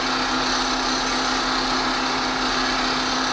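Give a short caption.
Bench grinder running with a steel plane iron held against its wheel: a steady motor hum under a dense grinding hiss as the bevel is ground back to remove the blunted flat on the edge.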